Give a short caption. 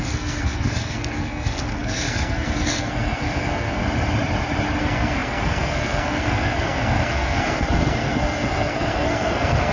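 Combine harvester running as it harvests corn, a steady engine drone that grows slowly louder as the machine comes closer.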